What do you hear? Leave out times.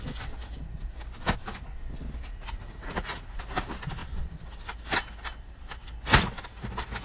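Hands working the plastic dash bezel and its clips loose on a Ford F-550's dashboard: scattered clicks, knocks and rattles of plastic trim, over a low steady hum.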